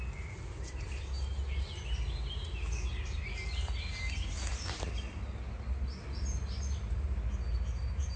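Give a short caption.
Songbirds chirping and singing outdoors.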